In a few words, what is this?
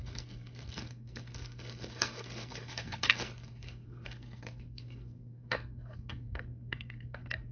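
plastic packaging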